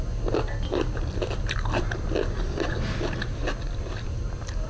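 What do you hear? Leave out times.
Close-miked crunching and chewing of raw cucumber chunks, with wet mouth clicks, bite after bite.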